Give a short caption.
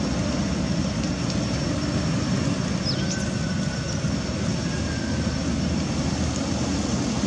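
Steady outdoor background rumble and hiss.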